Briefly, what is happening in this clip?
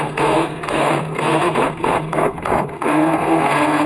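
Motor of an RC speedboat running at speed, heard from on board.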